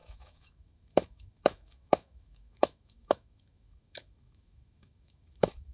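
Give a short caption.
Knife chopping food on a cutting board.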